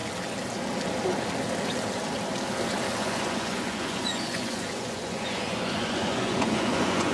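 Shallow surf washing over wet sand at the water's edge: a steady, even rushing hiss.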